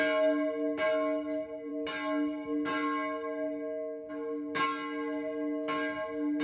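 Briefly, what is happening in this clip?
Church bells rung by hand, heard close up in the tower: one bell struck in rapid, steady strokes, its tones ringing on between strokes.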